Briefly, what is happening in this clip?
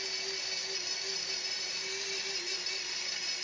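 Electric stainless-steel grain and spice pulverizer's high-speed motor running with a loud, steady whine.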